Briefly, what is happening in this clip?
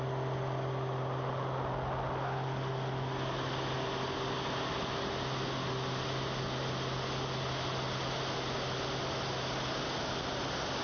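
Aerobatic biplane's piston engine and propeller running at a steady drone, heard under heavy wind rush on a wing-strut-mounted camera.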